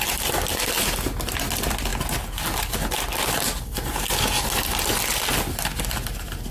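Crinkling and rustling of packaging while a measuring spoon scoops cornstarch, with scattered light clicks and a sharper one about three and a half seconds in.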